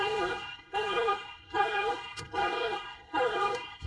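Toyota Camry's anti-theft alarm sounding through the car horn: loud, evenly spaced honks, about five half-second blasts less than a second apart, set off by reconnecting the battery. The honking stops near the end, with a short low rumble.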